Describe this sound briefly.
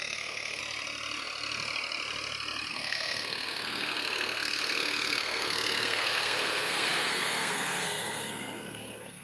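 Massey Ferguson 1035 DI tractor's three-cylinder diesel engine working as it drags an implement through a flooded, muddy field, with mud and water churning.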